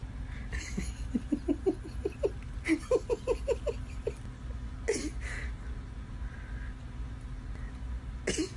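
A Shiba Inu, lying asleep, makes a run of short squeaky whimpers, about three a second, through the first half, with a few louder sniffs now and then. A low steady hum sits underneath.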